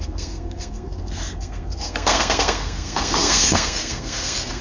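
Rubber brake guide-pin bushing being worked into a BMW 535i front caliper with needle-nose pliers and a hand pushing from behind: faint scratching and rubbing. The scraping grows louder past halfway, with one sharp click, pliers or bushing snapping against the metal.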